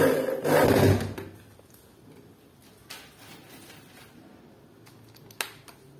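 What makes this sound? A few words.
power drill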